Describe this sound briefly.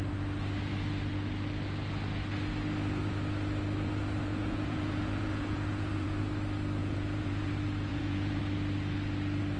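Kawasaki KZ750 motorcycle engine running steadily on the move, with wind and road noise.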